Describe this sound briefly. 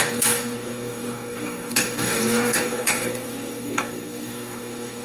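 20-inch GE box fan running with a steady motor hum and several overtones. Sharp clicks break in.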